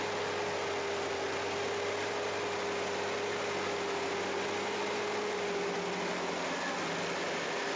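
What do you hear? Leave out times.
Fendt 818 Vario tractor running steadily under load as it pulls a loaded Pöttinger Europrofi silage wagon through deep mud, a steady whine over a broad, even machine noise.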